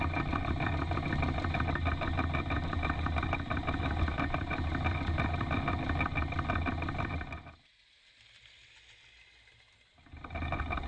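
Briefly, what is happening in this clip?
Ride-on miniature live-steam model of an Isle of Man locomotive running along its track, heard from close by: a loud, steady rumble with a constant hum.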